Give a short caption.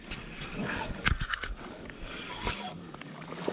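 River water sloshing and splashing, with scattered clicks and a few low knocks.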